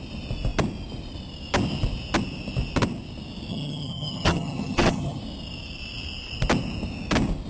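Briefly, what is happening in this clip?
Fireworks display going off: about a dozen sharp bangs at irregular intervals, echoing off the street's buildings, over a run of repeated falling whistles.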